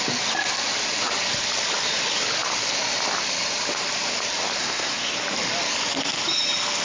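Two young chocolate Labradors scuffling on gravel: scattered light crunches and clicks from their paws over a steady outdoor hiss, with one sharper click about six seconds in.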